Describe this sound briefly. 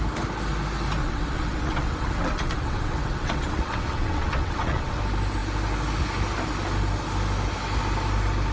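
Steady, engine-like idling drone.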